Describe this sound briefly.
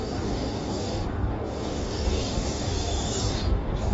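Outdoor garden ambience: a low rumble of wind on the phone microphone.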